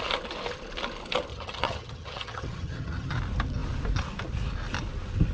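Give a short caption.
Bicycle rolling and coasting: irregular ticks and rattles from the bike over the pavement.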